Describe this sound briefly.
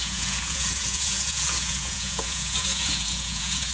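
Raw chicken pieces frying in hot oil in a pot, a loud steady sizzle, while being stirred and turned with a spatula: the chicken being lightly fried before the ground spices go in. A low steady hum runs underneath.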